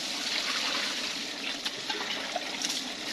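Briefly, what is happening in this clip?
Rice being washed by hand in a steel tray.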